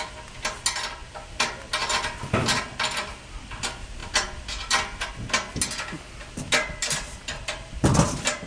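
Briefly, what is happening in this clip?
Steel wrench tightening the nuts on the bolts that hold the mould of a steel concrete block moulding machine: a run of irregular metal clicks and clinks, with a few louder knocks.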